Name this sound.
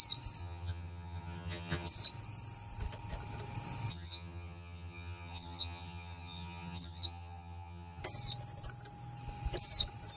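white-eye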